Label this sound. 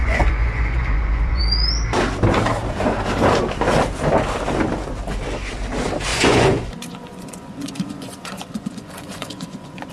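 bird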